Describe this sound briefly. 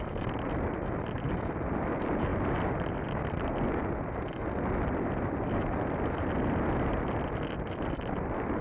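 Airflow rushing over the microphone of a keychain camera on the tail of an AXN foam RC plane in flight, a steady rough wind noise. No motor whine is heard: the plane is gliding with its electric motor off.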